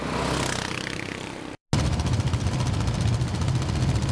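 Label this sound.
quad bike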